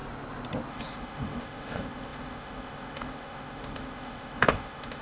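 A few scattered clicks from a computer mouse and keyboard, the loudest near the end, over a steady low hum.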